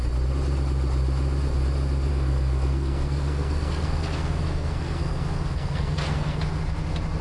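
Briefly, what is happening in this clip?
Recovery truck driving, its engine humming steadily under rough road and tyre noise.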